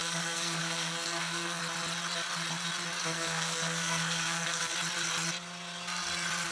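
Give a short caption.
Handheld electric sander running steadily as it sands the old finish off a wooden tabletop, a constant whirring hum with the sandpaper rasping on the wood.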